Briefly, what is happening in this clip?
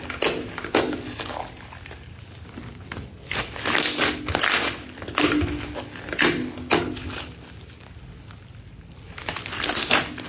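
Hands kneading and squeezing a large mass of fluffy slime mixed with foam cubes and beads, giving runs of sticky clicks, crackles and squelching pops, with two short pauses in the handling.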